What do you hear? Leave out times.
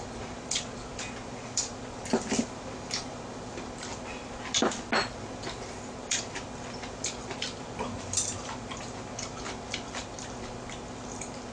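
Chopsticks clicking and tapping against bowls and dishes while eating: scattered light clicks.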